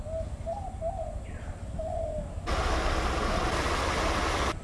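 A bird gives a string of short calls. About halfway through, loud bubbling of curry boiling hard in a pan starts suddenly and cuts off about two seconds later.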